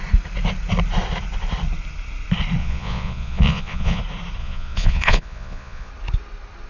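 Wind buffeting an action camera's microphone, an uneven low rumble, with a few sharp knocks: one midway, two close together about five seconds in, and one near the end. The rumble drops to a quieter level after the pair of knocks.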